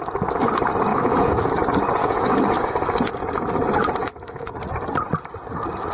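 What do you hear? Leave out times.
Muffled underwater noise picked up by a camera submerged in its waterproof housing.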